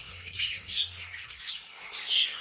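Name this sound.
budgerigar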